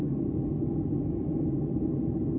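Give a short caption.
Jet airliner cabin noise from a window seat during takeoff.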